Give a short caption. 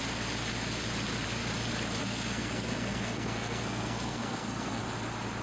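A vehicle engine running steadily at an even pace, a low hum with a steady hiss of wind and water over it.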